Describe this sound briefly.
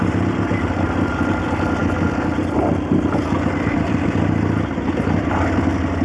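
1965 Harley-Davidson XLCH Sportster's 900 Ironhead V-twin running.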